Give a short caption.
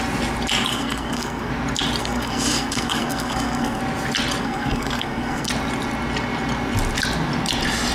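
People eating noodles: chewing and slurping, with scattered small clicks of metal chopsticks against plates, over a steady low hum.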